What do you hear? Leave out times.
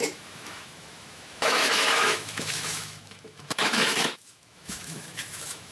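Scattered handling sounds: cling film being pulled out and smoothed down, with small clicks and clinks of tools.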